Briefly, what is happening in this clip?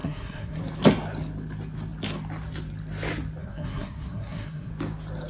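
Close-up eating sounds: chewing and wet mouth smacks as rice and fish are eaten by hand, with fingers scraping and mixing rice on steel plates.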